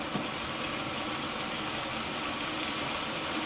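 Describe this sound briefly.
Cubed potatoes and carrots sizzling in oil in a frying pan as they brown, a steady sizzle that grows slowly louder.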